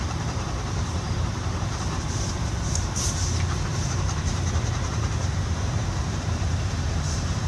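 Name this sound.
vehicle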